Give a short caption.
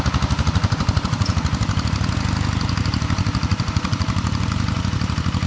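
Single-cylinder diesel engine of a two-wheel hand tractor running steadily under load as it pulls a plough through dry soil.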